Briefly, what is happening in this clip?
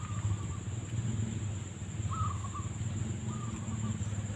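Quail calling.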